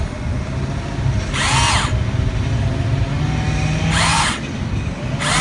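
The small electric gear motors of a Mostop 3-in-1 Volvo RC excavator whine in three short bursts as it drives its arm and tracks, each burst rising and falling in pitch, over a steady low hum.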